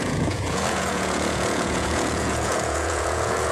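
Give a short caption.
Motorcycle engine running steadily while the bike is ridden along a road, with small shifts in pitch as the throttle changes.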